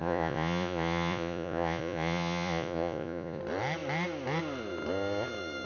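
Husqvarna T540 XP top-handle chainsaw with a small two-stroke engine, revved in a series of short bursts. Its pitch climbs and drops again about eight times, the blips coming roughly every half second.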